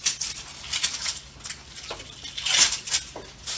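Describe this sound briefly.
Plastic bag crinkling and tape being peeled off a door in irregular short crackles, as taped-on pizza rolls are pulled off and bagged. A steady low hum runs underneath.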